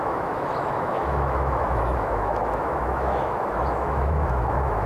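Outdoor ambience: a steady rushing noise with low wind rumble on the microphone that comes in about a second in and again near the end, and a few faint bird chirps.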